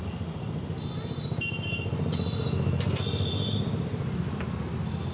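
Street traffic beside the stall: a motorcycle engine running close by, with several short high-pitched beeps between about a half and three and a half seconds in and a few sharp clicks.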